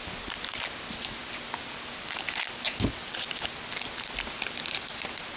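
A hockey card pack being torn open and its wrapper crinkled in the hands: scattered sharp crackles and crinkles, with one low thump about two and a half seconds in.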